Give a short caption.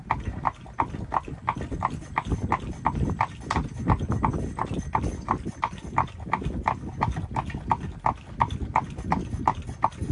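Horse-drawn buggy on a paved lane: the harnessed horse's hooves strike the road in a steady, even clip-clop rhythm, with a low rumble that swells and fades underneath.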